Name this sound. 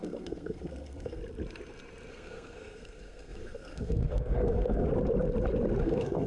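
ocean waves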